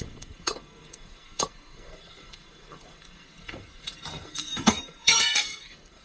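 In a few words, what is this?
cookware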